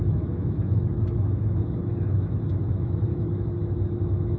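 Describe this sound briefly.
A loud, low vehicle engine rumble with steady hum tones.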